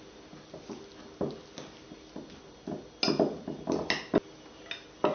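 Metal fork clinking and scraping against a glass bowl while crumbling feta cheese and mixing the filling, in irregular taps.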